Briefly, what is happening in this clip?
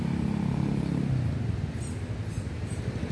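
A road vehicle's engine passing by.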